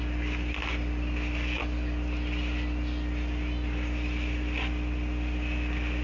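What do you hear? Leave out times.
Steady low electrical hum of the recording, with a few short clicks and rustles from the hair being handled.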